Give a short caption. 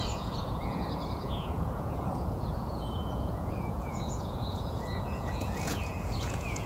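Small birds singing, many short chirps and warbling phrases, over a low steady background noise of open air.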